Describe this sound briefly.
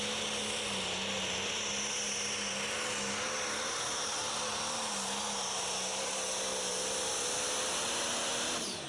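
Turbocharged diesel engine of a Limited Pro Stock pulling tractor running at full throttle under load, with a high turbo whistle over the engine note.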